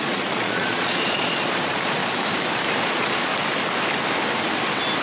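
Steady outdoor background hiss with a few faint, short whistled notes and a couple of soft ticks.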